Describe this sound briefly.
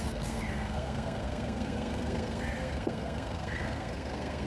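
Large knife chopping through yellowfin tuna onto a wooden block.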